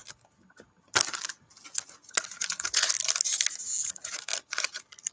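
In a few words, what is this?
card pack wrapper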